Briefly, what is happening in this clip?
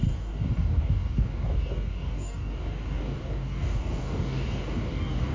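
Two coupled Class 720 Aventra electric multiple units running along the platform.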